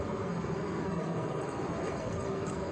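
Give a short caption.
Workshop machinery running steadily with a steady hum and metal clinking.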